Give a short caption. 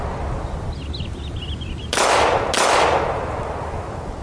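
Pistol shots, seven in all.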